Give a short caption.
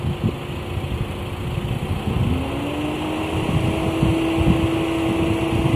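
Level-crossing warning signal with its first-generation electric bell ringing steadily, while an approaching train's rumble grows louder.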